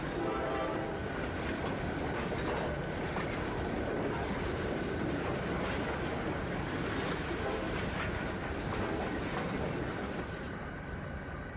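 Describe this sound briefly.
A train running on rails: a steady rumble and clatter of wheels.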